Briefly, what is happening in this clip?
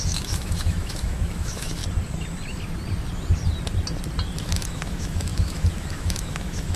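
Small wood campfire under a kettle, crackling with many short irregular pops, over a constant low rumble. A thin steady high whine runs alongside.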